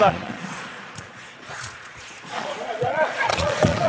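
Men shouting on an ice rink while hockey sticks knock a small ball about on the ice: a shout cuts off at the start, a few sharp stick hits follow in a quieter stretch, and the calls start again near the end with a louder hit.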